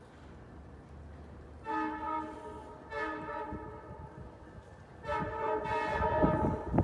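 Long Island Rail Road train's multi-note horn sounding three blasts, the last the longest, as the train approaches. Toward the end the low rumble and clatter of the arriving train grows under the horn.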